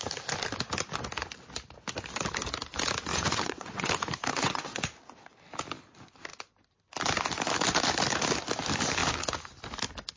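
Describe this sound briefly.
Plastic potato chip bag crinkling and rustling as it is handled and turned over, in several long spells broken by short pauses.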